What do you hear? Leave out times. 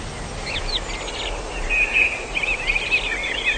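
Songbirds chirping and warbling in repeated short bursts, over a faint steady background noise.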